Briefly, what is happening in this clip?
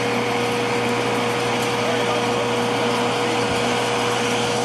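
Steady mechanical hum with a constant high whine, from machinery running at a parked airliner on the ramp.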